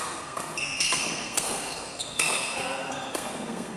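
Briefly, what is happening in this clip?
Badminton doubles rally.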